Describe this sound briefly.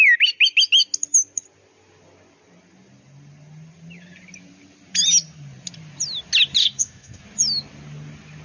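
Orange-headed thrush (anis merah) singing.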